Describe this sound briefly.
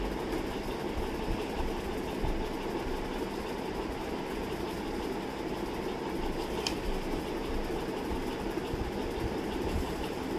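Steady motor-like hum, like a fan or other running appliance.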